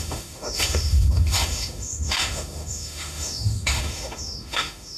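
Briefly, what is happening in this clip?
Small birds chirping over and over in short high notes, over irregular knocks and scrapes of a long-handled hoe chopping at weeds and soil.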